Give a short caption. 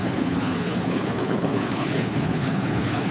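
A field of IMCA Modified dirt-track race cars' V8 engines at full throttle.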